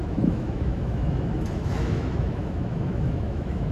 Soundscapes > Indoors
Recorded on September 2nd, 2025, in the Mujo Cafe, Duderstadt Center, on the University of Michigan's North Campus. Recorded on an iPhone 13 mini. Escalators, engineers, workers, walkers, conversationists, yet strangely quiet. Rather disproportionate to the amount of people present in the soundscape.